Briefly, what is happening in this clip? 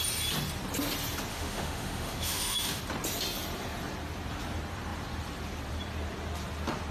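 Automatic L-type shrink-wrap sealer and heat-shrink tunnel running.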